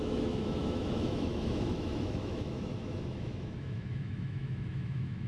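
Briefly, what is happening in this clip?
Boeing 787-8 cabin noise in flight: a steady low rumble of engines and airflow.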